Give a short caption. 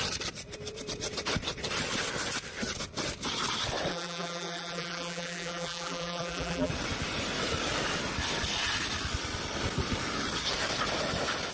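Henry canister vacuum cleaner running steadily while its metal wand is worked over the car's floor carpet. Many short clicks and rattles come through as grit is drawn up the wand.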